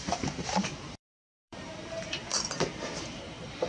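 Irregular knocks and clinks as a baby monkey handles and tips over an empty metal formula milk can and a plastic box, with a half-second break of total silence about a second in.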